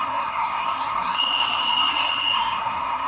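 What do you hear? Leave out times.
Sound decoder of a Roco H0 VT 798 railbus model, playing a diesel engine idling through the model's small speaker as a steady drone.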